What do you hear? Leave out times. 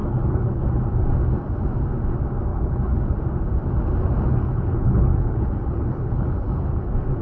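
Steady road and engine noise of a moving car heard from inside the cabin: a continuous low hum and tyre noise, with most of the sound low-pitched.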